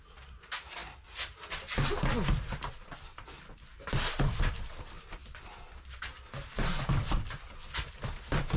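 Gloved punches landing on a Century BOB free-standing torso dummy, in four quick combinations of thuds about every two to three seconds, with quieter gaps between them.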